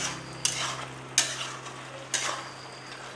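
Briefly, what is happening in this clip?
Metal spatula stirring and scraping pork and potatoes through a steel kadai, with about seven sharp scrapes against the pan over a steady sizzle of the wet masala frying. The scraping loosens masala stuck to the bottom after water has been added.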